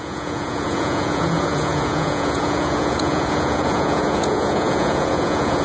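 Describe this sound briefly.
A suction device runs steadily, holding a slight vacuum on the car's cooling system so no coolant spills while a hose is off. It makes a continuous noisy rush with a low hum, dropping away briefly a few times and building back up.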